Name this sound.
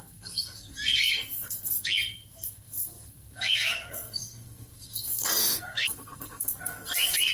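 dog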